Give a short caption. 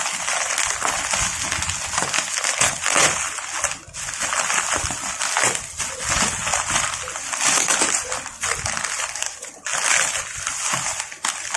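Bubble wrap and a plastic bag crinkling and rustling irregularly as a parcel is cut open with scissors and unwrapped.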